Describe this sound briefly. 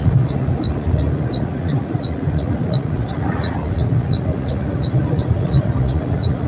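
Steady engine and road rumble inside a moving vehicle's cabin.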